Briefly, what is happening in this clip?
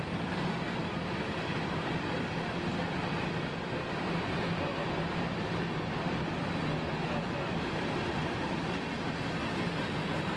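Cars of a mixed freight train rolling past: the loud, steady noise of steel wheels running on the rails.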